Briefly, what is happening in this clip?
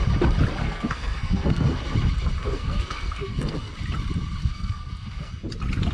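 Water lapping and gurgling against the hull of a small fishing boat, with wind rumbling on the microphone.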